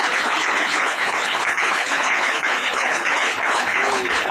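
A roomful of people applauding at the end of a speech, many hands clapping steadily at once, with a few voices faintly underneath.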